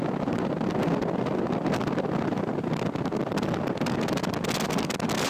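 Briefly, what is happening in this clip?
Loud, steady wind buffeting on the microphone of a bass boat running at speed, over its Mercury outboard motor.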